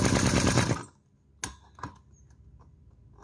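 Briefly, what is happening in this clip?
Model V-twin vacuum (flame-licker) engine running fast with a rapid, even popping, the sound of its flame valves sucking in the flame.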